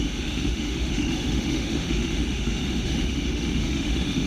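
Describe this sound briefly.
The 8.1-litre big-block V8 MerCruiser 496 HO engine of a Warlock 25 SXT catamaran running steadily under way. Hull water noise and wind on the deck-mounted microphone are mixed in with it.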